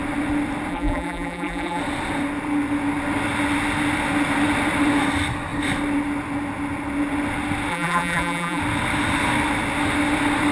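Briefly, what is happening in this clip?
Steady rush of airflow over a paraglider pilot's harness-mounted camera microphone in flight.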